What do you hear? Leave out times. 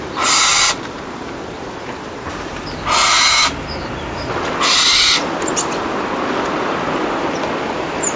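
An owl screeching.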